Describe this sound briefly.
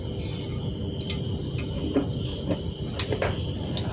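Mustard seeds sizzling in hot oil in a small pan, a steady high hiss with scattered sharp pops as the seeds begin to splutter.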